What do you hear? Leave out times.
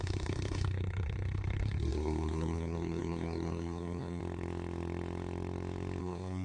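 Ford Fiesta ST Mk8's 1.5-litre three-cylinder turbo engine heard at the twin tailpipes, running steadily at about 1800 rpm with the exhaust flap open in normal mode.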